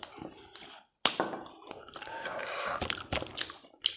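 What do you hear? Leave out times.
Close-up eating sounds of rice and pickle gravy eaten by hand: wet chewing and irregular lip smacks and clicks.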